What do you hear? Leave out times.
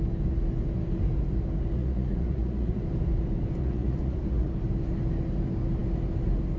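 Cabin noise of an Airbus A320-200 taxiing after landing: a steady low rumble with a constant hum, the engines still running at idle.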